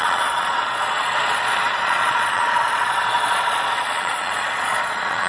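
Model train running: the steady rolling rattle and hum of a string of model Southern Railway Silversides freight cars, metal wheels on model track, with the locomotive motors.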